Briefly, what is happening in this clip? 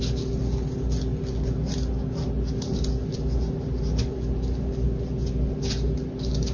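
Soft, irregular rustling and small crinkles of wax paper under fingers pressing fondant, over a steady low hum.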